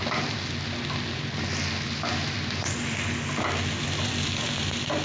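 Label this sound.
stir-frying vegetables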